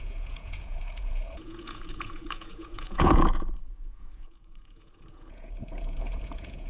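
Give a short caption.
Underwater ambience picked up by an action camera in its housing: a steady hiss with scattered crackling clicks and a faint steady hum.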